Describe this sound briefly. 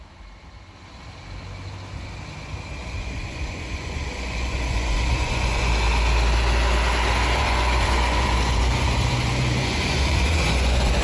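Irish Rail 22000 class diesel multiple unit pulling away.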